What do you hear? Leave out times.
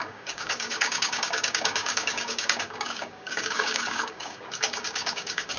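Wire balloon whisk beating eggs and sugar by hand in a stainless steel bowl.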